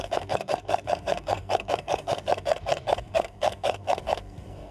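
Airsoft rifle firing a rapid, steady string of shots, about five or six a second, each a sharp mechanical crack; the firing stops about four seconds in.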